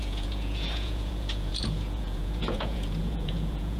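A few light clicks and taps of small model track parts being handled and fitted, the loudest pair a little past halfway, over a steady low hum.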